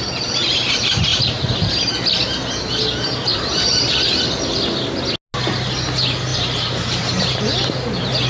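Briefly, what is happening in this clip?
Many small birds chirping and twittering in quick, overlapping high calls.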